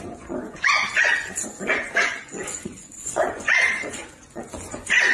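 A small puppy barking: a string of about seven short, high-pitched yapping barks, some in quick pairs.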